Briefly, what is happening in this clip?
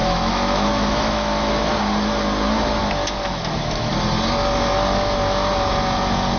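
2015 Polaris RZR 900's twin-cylinder engine running steadily under throttle while driving, heard from inside the cab.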